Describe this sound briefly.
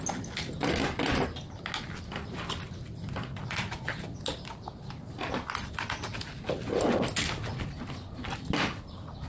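Clicks, taps and rustling as a small screwdriver and a plastic lamp housing are handled in gloved hands.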